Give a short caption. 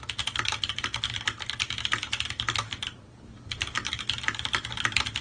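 Continuous typing on a Mech27 mechanical keyboard fitted with Zandas tactile switches (Zealio stems in Panda housings) and GMK Blue Alert keycaps: a dense stream of keystroke clacks.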